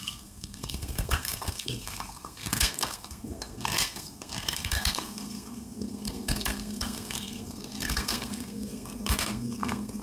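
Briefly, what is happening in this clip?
Dry, brittle soap being cut with a knife.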